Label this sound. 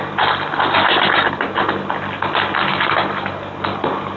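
sachet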